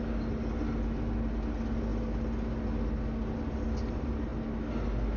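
Bizon combine harvester's diesel engine running steadily while the machine drives along a road, heard from the driver's seat, with a constant hum over a low rumble.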